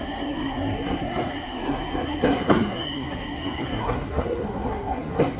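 E721 series electric train running slowly over station pointwork, heard from inside the cab: steady running noise with a high, even whine, and the wheels knocking over rail joints and points in two pairs of knocks, about two and a half and five and a half seconds in.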